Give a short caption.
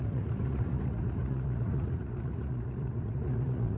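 Vintage piston aircraft engines idling on the ground, a loud, steady low drone that holds one pitch throughout.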